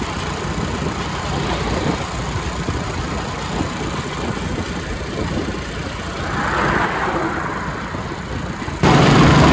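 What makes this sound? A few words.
vehicle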